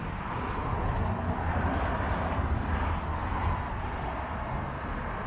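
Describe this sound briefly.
City street traffic: cars passing one after another, a continuous tyre hiss over a low engine rumble that swells and eases as each vehicle goes by.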